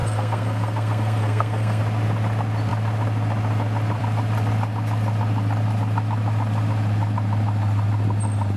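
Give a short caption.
Caterpillar crawler bulldozer's diesel engine running with a steady low drone as the dozer works the dirt.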